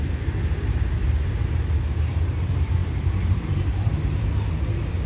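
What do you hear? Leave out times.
Diesel passenger train standing at a platform with its engine idling.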